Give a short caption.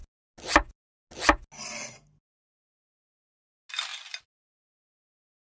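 A plastic toy toilet set down with a thump on a wooden cutting board.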